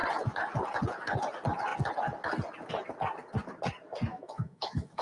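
Audience applauding: a scattered run of hand claps that thins out and dies away near the end.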